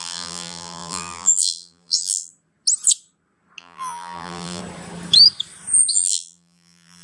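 Juvenile long-tailed macaque screaming at its mother for milk while being weaned: short, high-pitched squeals that sweep in pitch. Several brief ones come in the first half, then a louder cluster about five to six seconds in.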